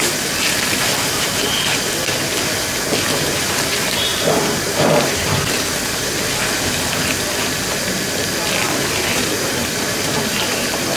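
Semolina halwa sizzling in a frying pan while a silicone spatula stirs it, the mixture loosened by sugar melting into it. A brief louder swell comes a little before five seconds in.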